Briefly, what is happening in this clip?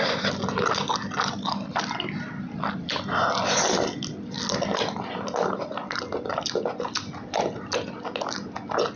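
A person chewing and crunching a rice meal with fried food, eaten by hand: many short wet mouth clicks and smacks, with a few louder crunching bursts.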